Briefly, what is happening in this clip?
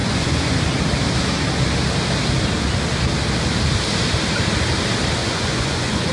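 Steady rushing of the Big Sioux River's waterfalls, an even roar of water with a low rumble underneath.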